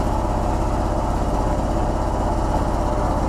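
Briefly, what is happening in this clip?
Royal Enfield Himalayan BS6's single-cylinder engine idling steadily just after being started.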